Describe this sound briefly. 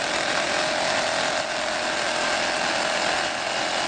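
Milling machine running.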